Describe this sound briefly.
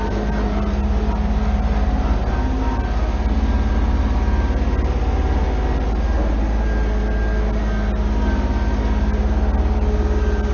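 Diesel engine of a John Deere F1145 front-mount mower running steadily under way, heard from inside its enclosed cab, a little loud in there.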